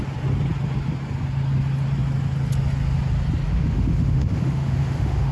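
Roadside traffic: a steady low engine hum from vehicles on the road, over an uneven low rumble.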